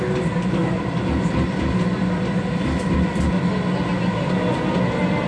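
Dubai Metro train running at speed, heard from inside the carriage: a steady rumble of wheels and running gear with a constant hum and faint steady tones above it.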